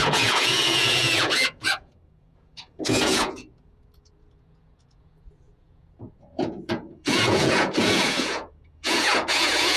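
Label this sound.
cordless drill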